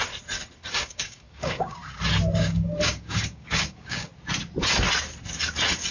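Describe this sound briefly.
Bodies landing and scuffling on a trampoline mat: many short, irregular thumps and rubbing sounds as a person throws himself down, rolls and grapples.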